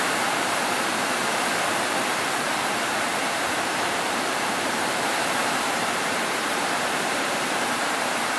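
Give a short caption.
Heavy rain falling on roofs, a dense, even hiss of rainfall that holds steady throughout.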